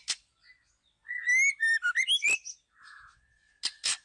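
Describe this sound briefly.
White-rumped shama singing in full voice.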